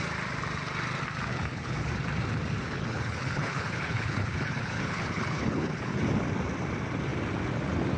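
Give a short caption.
Wind buffeting the microphone over the running engine of a moving motorcycle, steady throughout.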